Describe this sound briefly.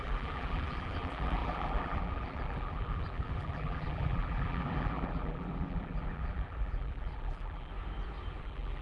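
Jet engine noise of a wide-body twin-engine airliner rolling out just after touchdown on a wet runway.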